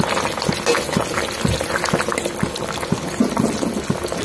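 Curry of fish, potato and okra boiling in a metal pot: steady bubbling with many small pops, and a couple of sharper clicks about a second in and near the end.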